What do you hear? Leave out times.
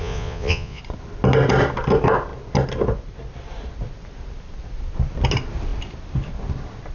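Irregular metallic clicks, clinks and scrapes as a locking nut is threaded down over a bathroom faucet cartridge and tightened with an adjustable wrench.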